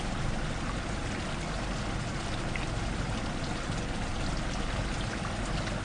Povilai, Lithuania, the flow
Water running from one pond to other